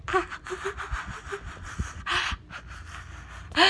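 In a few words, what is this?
woman's scream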